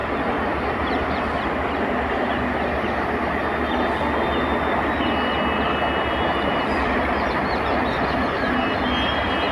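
Steady outdoor background rumble and hiss, with faint high-pitched small-bird chirps and a few thin, held whistles in the second half.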